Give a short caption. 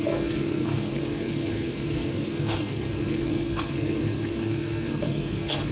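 Water running steadily in a bathtub with a steady hum, and a few sharp clicks and splashes from an Asian small-clawed otter playing with rubber toys in the water.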